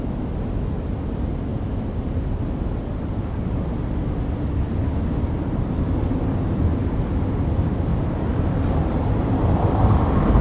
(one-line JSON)
{"title": "Olomouc, Czech Republic - Night at the Dome with cars and crickets", "date": "2012-09-05 22:59:00", "description": "Near the Dome and the street traffic, trams and car on the cobblestones", "latitude": "49.60", "longitude": "17.26", "altitude": "225", "timezone": "Europe/Prague"}